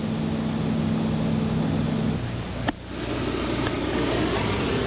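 A steady machine hum stops about two seconds in. After a sudden cut, a lit hand-held flare hisses as it burns.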